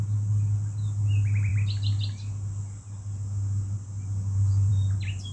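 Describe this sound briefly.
A songbird giving three short bursts of rapid chirping notes, over a steady high insect drone.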